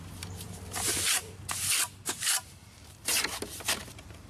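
Trowel scraping and scooping wet rapid-set patching cement in a plastic mixing tub: several short gritty scrapes.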